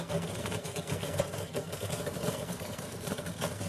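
Small motorbike engine running steadily at low speed, a constant low hum close by.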